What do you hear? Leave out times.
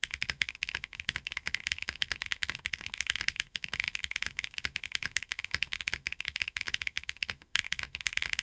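Continuous fast typing on an Arc60 60% mechanical keyboard, the keys clacking in a dense stream with a few brief gaps. It is heard first with Roselles switches on a POM plate.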